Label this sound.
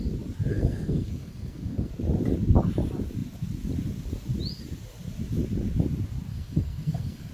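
wind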